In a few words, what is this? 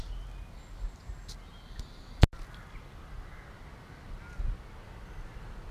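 bird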